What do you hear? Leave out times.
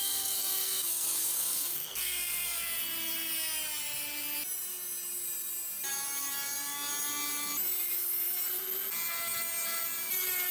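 High-speed rotary tool with a thin cut-off disc cutting grooves into a steel hammer head: a high whine with gritty hiss, its pitch jumping between pieces and sliding down when the disc bites.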